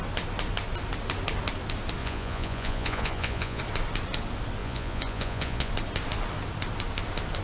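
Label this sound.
makeup brush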